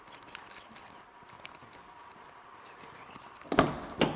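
Two loud knocks about half a second apart near the end, over quiet background noise with faint scattered clicks.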